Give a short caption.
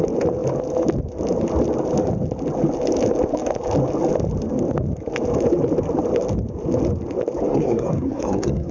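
Muffled, steady rumbling water noise picked up by a camera's microphone held underwater.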